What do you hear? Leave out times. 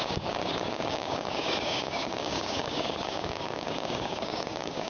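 Dense, unbroken barrage of many fireworks and firecrackers going off together across a city: a continuous rush of crackles and bangs with no pause.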